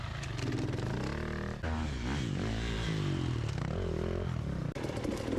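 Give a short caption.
Several enduro dirt bike engines revving hard, their pitch rising and falling quickly and overlapping as the throttles are worked.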